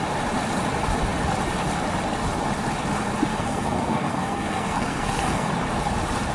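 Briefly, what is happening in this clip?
Steady engine-like running noise with a constant hiss.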